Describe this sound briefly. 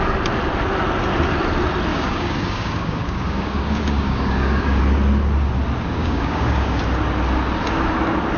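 Fat-tire e-bike underway with wind and road noise and a steady motor whine.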